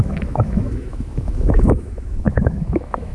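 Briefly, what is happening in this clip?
Lake water sloshing and splashing around a camera held just under the surface, with many irregular clicks and knocks.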